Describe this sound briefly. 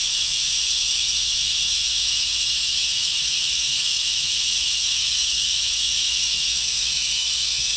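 A vintage La Pavoni lever espresso machine hisses steadily, with three sharp clicks as it is handled.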